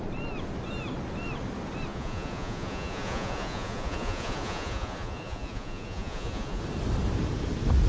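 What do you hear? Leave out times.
Small waves breaking and washing up on a sandy shore, with wind on the microphone.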